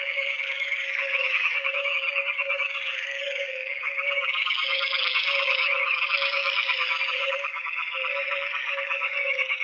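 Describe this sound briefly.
A dense chorus of many frogs croaking, their finely pulsed calls overlapping without a break.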